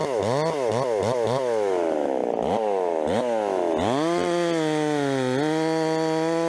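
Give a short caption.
Ported Stihl MS 360 Pro chainsaw cutting through a log in several cuts. Between cuts the engine pitch rises and falls; during each cut it holds a steady, lower pitch with the chain in the wood.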